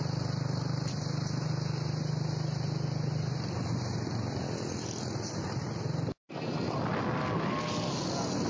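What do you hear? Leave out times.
Wind buffeting the microphone and road and engine noise from a vehicle moving along the road.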